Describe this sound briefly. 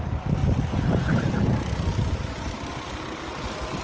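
Go-kart engines running as karts drive around the track and away.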